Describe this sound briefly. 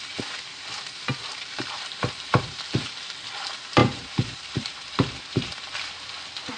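Scrambled eggs sizzling in a nonstick frying pan while a spatula stirs and scrapes them.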